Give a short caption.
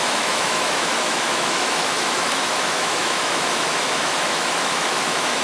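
Steady rushing roar of an underground commuter-rail platform.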